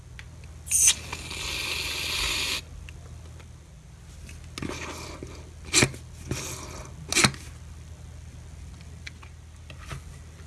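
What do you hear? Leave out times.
A red silicone spatula scrapes and stirs white PVA glue and shaving cream in a clear plastic bowl, with a scattering of soft scrapes and sharp clicks.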